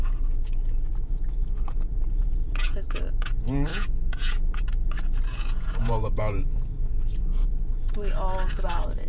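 A spoon scraping and tapping in a paper sundae cup, over a steady low hum inside the car. A few short hummed murmurs come from the eaters.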